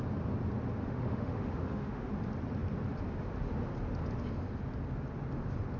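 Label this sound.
traffic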